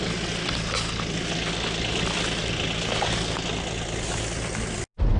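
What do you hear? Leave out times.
Off-road safari vehicle driving on a dirt track: a steady low engine and road rumble with wind buffeting the microphone.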